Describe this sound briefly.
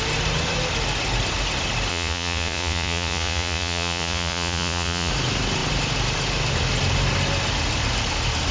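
Idling bus and vehicle engines: a steady low rumble under general street noise.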